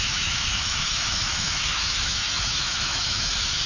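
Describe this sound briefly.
Abrasive blast nozzle running continuously, a loud steady hiss of compressed air and grit striking a truck's steel wheel, stripping rust and paint back to bare steel.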